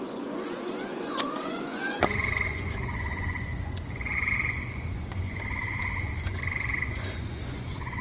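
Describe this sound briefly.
Frogs calling in the background, short trilled notes repeated over and over.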